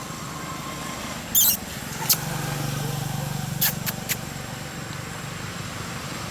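Low, steady engine hum of a motor vehicle, growing louder about two seconds in and easing off again, with a handful of sharp crackling clicks near the middle.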